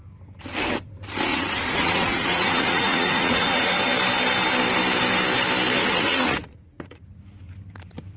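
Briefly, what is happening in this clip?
Milwaukee M12 FUEL brushless 3/8 in. cordless ratchet running on a license-plate screw.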